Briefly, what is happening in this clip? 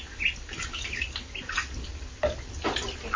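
A brood of Khaki Campbell ducklings peeping in quick, high chirps as they paddle in shallow bathwater in a tub, with light dripping and splashing.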